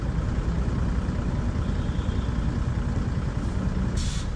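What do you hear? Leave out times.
Royal Enfield Classic 350's single-cylinder engine running at low speed in dense traffic, with city buses running alongside. Several short hisses from the buses' air brakes cut through now and then.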